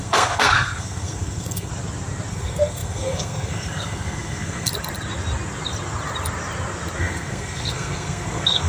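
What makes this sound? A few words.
ambience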